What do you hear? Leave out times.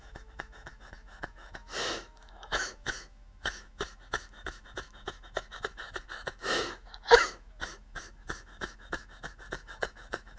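A man crying behind a hand pressed over his mouth: irregular short gasping breaths and sniffles.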